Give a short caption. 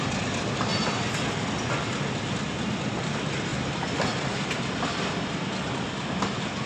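Pakistan Railways passenger coaches rolling past: a steady rumble and rattle of wheels on the track, with scattered sharp clicks as the wheels cross rail joints.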